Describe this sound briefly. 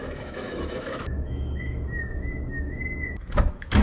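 Scattered rustling and handling noises while getting shoes on.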